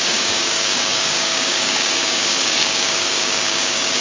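Steady hiss of room noise with a faint steady tone, no one speaking.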